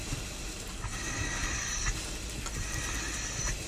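A firefighter breathing through an SCBA mask and regulator: two long hissing breaths with a faint whistle, about a second and a half apart, over a steady low rumble.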